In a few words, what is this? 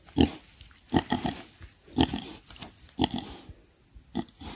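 pig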